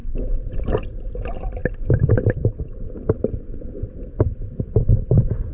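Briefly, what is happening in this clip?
Muffled underwater sound of water moving around a submerged camera.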